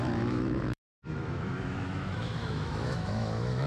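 Dirt bike engines revving and accelerating, their pitch rising and falling, with more than one engine heard at once at times. The sound cuts out completely for a moment about a second in.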